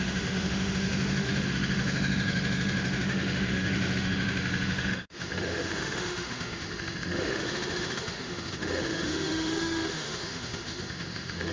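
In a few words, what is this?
scooter engine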